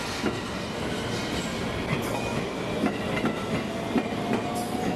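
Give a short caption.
JR West 223 series electric train pulling away from the platform: wheels clacking over rail joints, with the traction motors' whine rising slowly in pitch as it accelerates.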